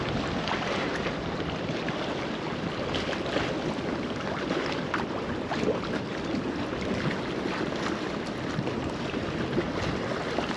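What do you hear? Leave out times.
Small wind-driven waves lapping and slapping against a fishing kayak's hull, with wind on the microphone.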